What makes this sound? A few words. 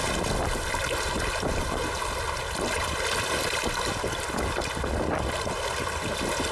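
wind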